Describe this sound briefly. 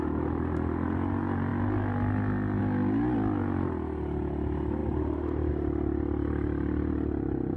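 ATV engine running under load while riding over sand.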